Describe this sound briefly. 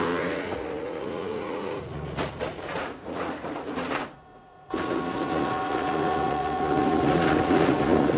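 Film soundtrack of vehicle engines revving, their pitch wavering up and down.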